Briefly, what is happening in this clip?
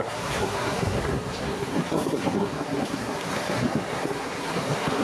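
Outdoor street ambience with wind buffeting the microphone over a steady hum of traffic, broken by scattered short knocks.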